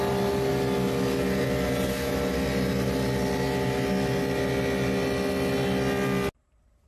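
Woodmaster 725PM 25-inch planer with a helical cutterhead running, planing a board: a loud, steady machine drone with a strong hum tone. The sound cuts off abruptly near the end.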